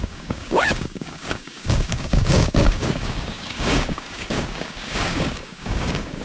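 Nylon tent fabric rustling and a tent zipper running as a dome tent is taken down, in irregular scratchy bursts heard from inside the tent.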